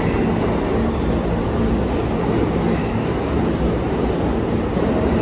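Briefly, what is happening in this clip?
New York City subway train running through the station.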